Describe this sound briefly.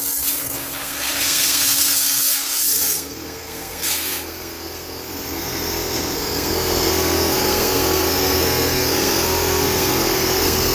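Compressed air hissing from a blow gun in several blasts, clearing chips from a milling-machine vise.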